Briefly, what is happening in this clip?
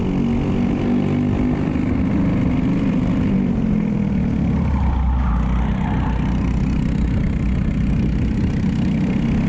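Briggs & Stratton LO206 four-stroke single-cylinder kart engine at race pace, heard onboard.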